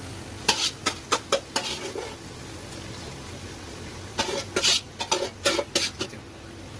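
A metal spoon knocking and scraping against a metal karahi as mashed saag is spooned into it. The clinks come in two clusters, one about half a second in and one about four and a half seconds in, over a steady low hum.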